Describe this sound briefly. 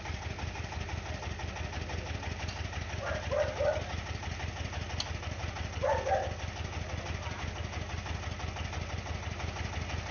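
Single-cylinder diesel engine of a công nông farm truck idling with a steady, rapid pulse.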